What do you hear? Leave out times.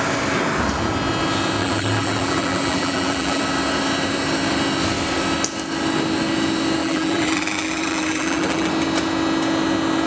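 Hydraulic press running with a steady pump drone as its ram comes down on a steel wristwatch, with a few sharp cracks as the watch gives way.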